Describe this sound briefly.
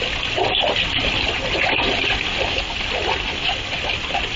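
Water trickling and dribbling steadily into a small garden pond, under a constant high hiss.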